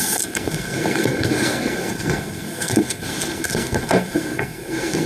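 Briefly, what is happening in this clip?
Trading cards being handled in the hands: quiet sliding and rustling of the card stock, with a few sharp clicks and taps as cards are shuffled and set down on a table stack.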